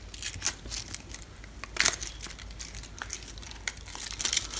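Peeled-off protective film from a Bahtinov focusing mask crinkling and crackling as it is crumpled and handled in the hand: faint, scattered crackles, with one sharper crackle about one and a half seconds in and a busier stretch near the end.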